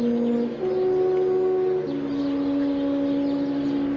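Alphorn playing slow, long-held notes: three notes in turn, the last held for about three seconds.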